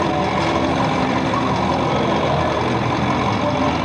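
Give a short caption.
Steady simulated diesel truck engine idling, played by the sound module of a radio-controlled model timber truck.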